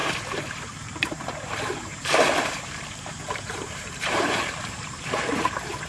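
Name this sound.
water splash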